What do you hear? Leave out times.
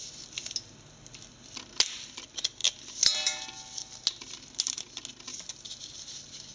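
Blue crab legs being snapped off by gloved hands over a stainless steel pot.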